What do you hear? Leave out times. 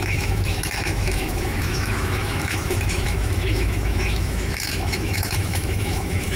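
Hedgehog crunching dry food from a dish: scattered sharp crunches and clicks.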